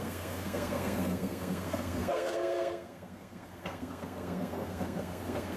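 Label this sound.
steam locomotive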